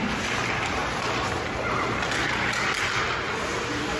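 Ice hockey play in an arena: sharp clacks of sticks on the puck and each other after a faceoff, over skates on the ice and spectators' voices, with a swell of noise about one and a half to two and a half seconds in.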